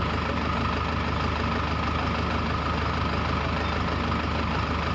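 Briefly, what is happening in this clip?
Tractor engine idling steadily.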